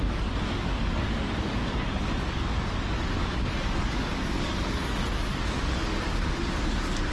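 Outdoor town ambience: a steady low rumble with an even hiss over it.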